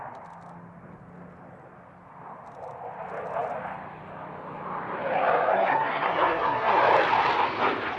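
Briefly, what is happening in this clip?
Eurofighter Typhoon and Supermarine Spitfire passing together in close formation.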